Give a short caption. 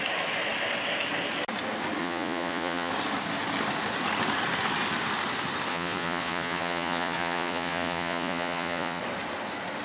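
Model trains running on metal track.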